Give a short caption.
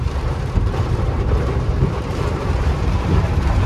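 Inside a Maruti Suzuki WagonR driving in heavy rain on a waterlogged road: steady engine and tyre rumble mixed with rain and water spray against the car.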